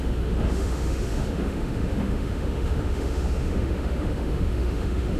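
Steady low rumble of an escalator running, heard while riding it down, over the hum of a large concourse.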